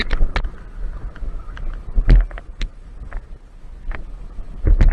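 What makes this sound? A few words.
wind noise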